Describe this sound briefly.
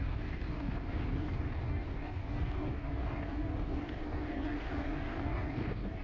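Wind buffeting an action camera's microphone over the rolling noise and rattle of a mountain bike ridden over rough, sandy forest trail, with a steady low hum and scattered knocks from the bike.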